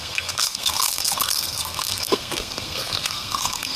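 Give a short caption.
A person chewing and crunching roasted quail and fresh orange leaves: irregular crisp bites and crunches, close to the microphone.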